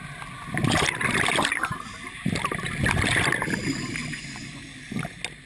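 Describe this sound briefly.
Scuba regulator exhaust bubbles heard underwater.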